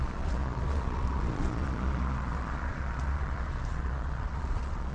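A steady low rumble and hiss, with faint footsteps of someone walking at an even pace.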